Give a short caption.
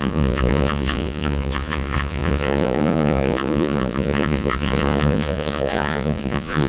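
Enduro mountain bike riding down a dirt forest trail: tyres rolling over dirt and leaves while the bike rattles and clatters over bumps in a dense run of clicks and knocks, over a low rumble.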